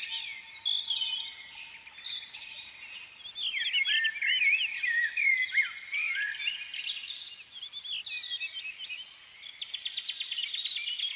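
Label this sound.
bird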